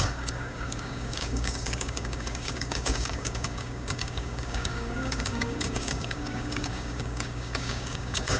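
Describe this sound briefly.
Typing on a computer keyboard.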